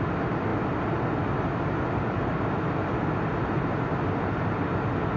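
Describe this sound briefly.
Steady drone of an airliner in flight, heard inside the passenger cabin: engine and airflow noise at cruise.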